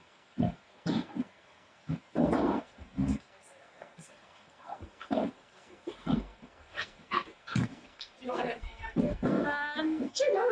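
Chairs being moved and scraped across a wooden floor, with scattered knocks and thuds as seats and tables are rearranged, the busiest stretch a few seconds in. A few murmured words come in near the end.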